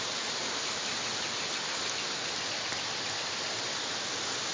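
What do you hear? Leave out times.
Steady rush of flowing river water, an even hiss with no breaks.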